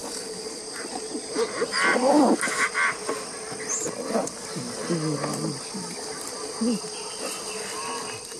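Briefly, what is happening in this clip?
Steady high insect drone over the river.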